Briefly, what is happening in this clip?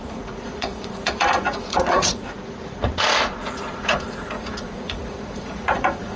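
Small metallic clicks, taps and clinks at irregular intervals as an Allen key works out the screws holding the motor on a 3D printer extruder, with a few louder clinks scattered through.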